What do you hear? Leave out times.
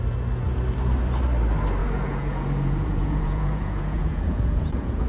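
Outdoor background noise: a steady low rumble with an even hiss over it.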